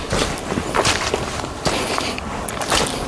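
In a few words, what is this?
footsteps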